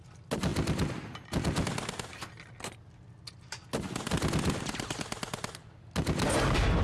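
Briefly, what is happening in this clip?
Automatic gunfire in repeated long bursts with short pauses between them.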